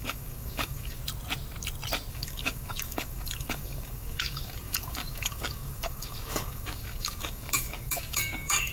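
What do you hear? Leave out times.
A person chewing and eating mouthfuls of miso soup with onion and American geranium leaves.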